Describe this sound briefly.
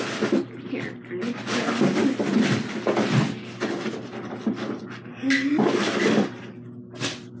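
Indistinct voices with intermittent clattering and knocks, over a faint steady hum.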